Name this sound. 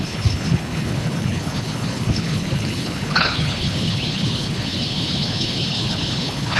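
animal calls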